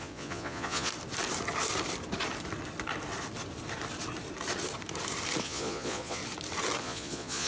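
Hands untying a fabric ribbon bow on a paper-wrapped gift box: irregular rustling and crinkling of ribbon and wrapping paper.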